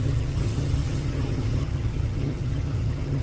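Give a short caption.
Steady low rumble of a running engine: a deep, unbroken hum with a few fainter steady tones above it.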